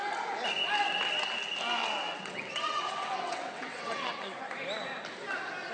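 Referee's whistle blown in one long steady blast of about two seconds, stopping the wrestling match because a wrestler is hurt, over spectators shouting.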